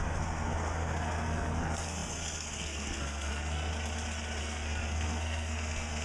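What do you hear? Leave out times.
Antique circular sawmill running.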